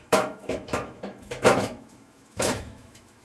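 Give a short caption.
Sheet-metal front cover panel of a kitchen range hood being fitted back onto the hood.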